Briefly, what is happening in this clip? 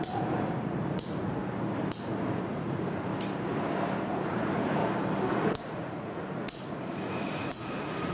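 Fingernail clippers cutting a person's nails.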